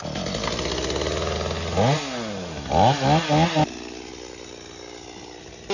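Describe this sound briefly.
Gas chainsaw revving up and down in short bursts.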